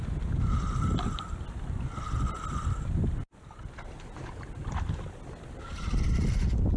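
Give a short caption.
Wind buffeting the microphone and choppy water around a small fishing boat while a spinning reel is cranked.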